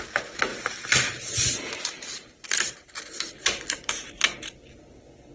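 Paper sticker being handled: crisp paper rustles and sharp fingernail clicks as it is peeled off and pressed onto a paper planner page, in a quick irregular run for about five seconds.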